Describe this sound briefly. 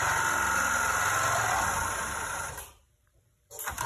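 Screw-drive garage door opener running, its motor humming as the threaded rod turns in the rail.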